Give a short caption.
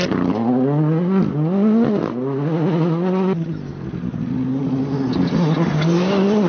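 Several rally cars in turn driving flat out on loose gravel, each engine revving up and dropping back at gear changes, over a hiss of tyres and thrown gravel. The sound is loud and switches abruptly from one car to the next a few times.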